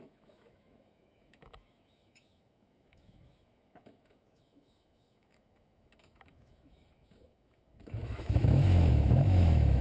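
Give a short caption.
1968 Triumph Bonneville's 650 cc parallel-twin engine.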